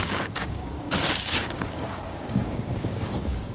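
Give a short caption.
Leaves of cucumber vines rustling as they are pushed aside and handled, in three short swells, with soft footsteps between. Faint short high chirps sound in the background.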